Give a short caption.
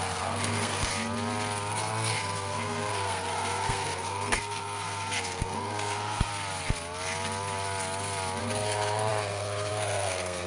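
Yasuka backpack brush cutter engine running fast while cutting grass and weeds, its pitch wavering up and down as the load changes, with a few sharp ticks.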